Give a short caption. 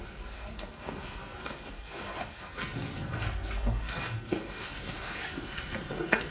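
Rustling of clothing and handling knocks as a man's shirt and trousers are handled in a body search.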